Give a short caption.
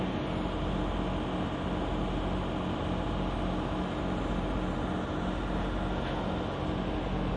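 Steady hum of running industrial plant machinery: a few constant low tones over an even rushing noise, unchanging throughout.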